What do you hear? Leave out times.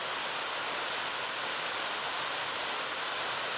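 A 3 m waterfall pouring steadily, a constant rush of falling water.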